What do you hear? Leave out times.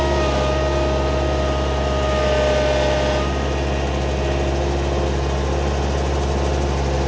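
Gehl 4625SX skid steer and its hydraulic brush cutter running steadily.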